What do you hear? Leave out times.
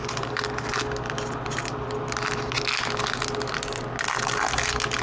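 Foil wrapper of a 2014 Bowman Baseball card pack crinkling and tearing as it is ripped open by hand.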